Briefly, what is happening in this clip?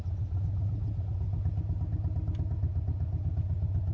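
Car engine and road noise heard from inside the cabin while driving.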